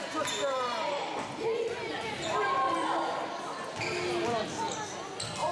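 Several people talking at once, echoing in a large gymnasium, with a ball bouncing on the hardwood floor a few times.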